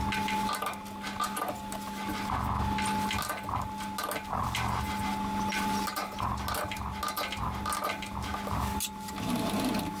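Irregular metallic clicks and clanks of a lathe's four-jaw chuck being turned by hand and its jaws adjusted while the round stock is trued against a dial indicator. A steady low hum runs underneath.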